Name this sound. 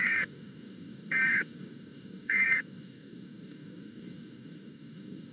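EAS tones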